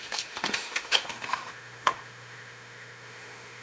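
Light clicks and taps of a Matchbox toy-car box and its contents being handled and opened, bunched in the first two seconds with one sharper click about two seconds in, after which only a faint steady hum remains.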